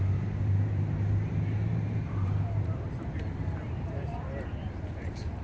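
Low steady hum of a car engine running nearby, fading out about halfway through, with faint distant voices.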